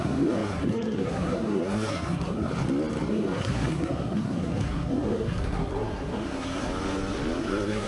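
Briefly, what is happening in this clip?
Rieju MR300 two-stroke enduro motorcycle engine revving up and easing off again and again as it is ridden.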